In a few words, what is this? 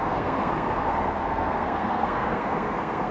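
road traffic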